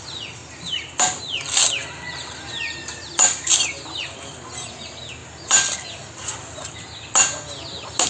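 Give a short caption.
Machete chopping the husk off the top of a green coconut.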